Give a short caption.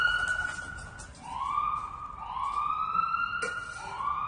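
Siren-like whoops.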